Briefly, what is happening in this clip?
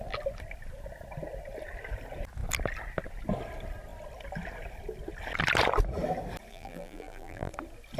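Water heard from under the surface as a dog swims and dives: muffled gurgling and churning, with a few sharp knocks or splashes.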